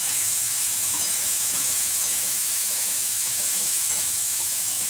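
Chopped onions sizzling steadily in hot oil in a metal kadai, stirred with a spatula.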